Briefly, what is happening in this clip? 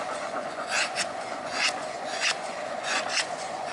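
Knife blade shaving thin curls off a wooden stick while carving a feather stick.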